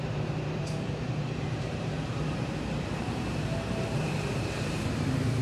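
Steady low mechanical hum with faint steady tones above it, growing somewhat louder near the end.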